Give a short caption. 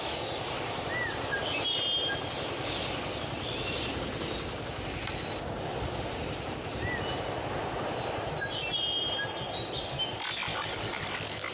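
Steady outdoor background hiss with a bird calling several times in short, repeated phrases.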